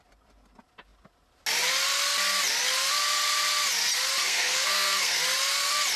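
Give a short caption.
A few faint taps and knocks.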